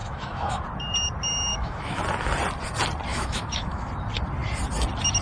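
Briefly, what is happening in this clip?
Handheld metal-detecting pinpointer beeping as it is probed into a dug hole.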